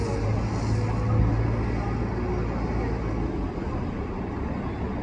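Skid-steer loader engine running steadily with a low hum, a little quieter in the second half.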